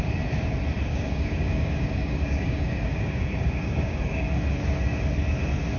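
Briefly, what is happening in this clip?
Passenger train running along the line, heard from inside the carriage.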